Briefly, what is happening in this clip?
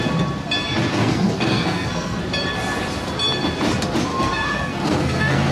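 Vintage railroad passenger coach rolling along on its trucks: wheels clacking over rail joints and the car rattling in irregular knocks, with short thin squeaks now and then.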